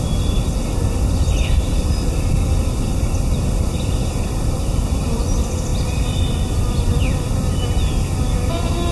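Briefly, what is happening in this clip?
Flying insects buzzing, a faint wavering hum over a low rumble.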